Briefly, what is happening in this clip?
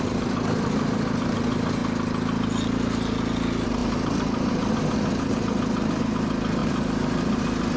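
Sears Suburban 12 garden tractor engine running at a steady speed.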